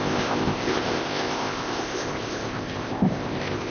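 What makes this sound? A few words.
wind and water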